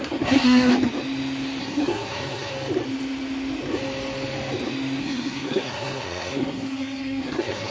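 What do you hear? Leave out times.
Original Prusa Mini 3D printer printing, its stepper motors whining in stepped tones as the print head moves.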